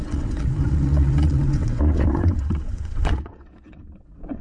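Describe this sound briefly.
Muffled underwater noise picked up by an action camera in its waterproof housing during a freedive.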